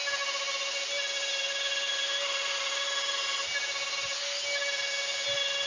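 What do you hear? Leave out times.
High-speed handheld rotary tool running with a steady high whine as its small burr carves a pattern of short repeated cuts into a turned wooden disc, the burr grinding and rasping in the wood.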